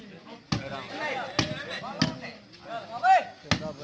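A volleyball struck sharply four times during a rally, with crowd and player voices calling out in between.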